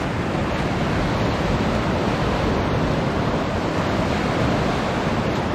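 Sea surf washing against the shore: a steady rushing noise that swells a little in the middle.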